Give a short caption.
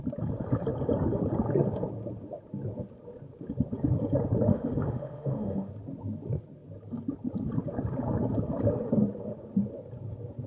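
Scuba diver's exhaled breath bubbling out of the regulator underwater.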